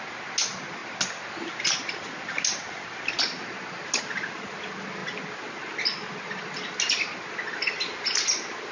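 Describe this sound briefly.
Irregular sharp little clicks and taps on a hard tile floor, some in quick clusters: a Papillon puppy's claws scrabbling and a feathered cat wand toy striking the tiles as he pounces at it.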